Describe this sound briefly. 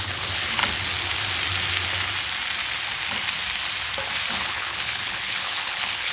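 Mixed vegetables sizzling in oil in a wok while a wooden spatula stirs them. A steady frying hiss runs throughout, with occasional light taps of the spatula against the pan.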